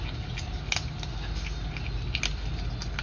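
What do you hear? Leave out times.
Two cats crunching dry kibble: scattered small, crisp clicks at an irregular pace, over a steady low rumble.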